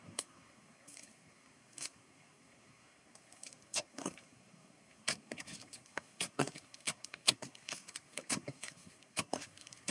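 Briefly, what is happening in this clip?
Slime being squeezed, stretched and folded by hand.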